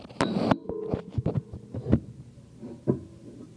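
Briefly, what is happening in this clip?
Handling noise of a phone being moved and set down, picked up right on its microphone: a string of knocks and clunks.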